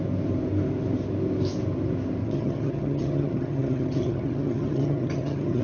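Fagor front-loading washing machine in a rinse cycle: a steady motor hum as the drum turns the wet, sudsy laundry and water sloshes, with a few brief clicks scattered through.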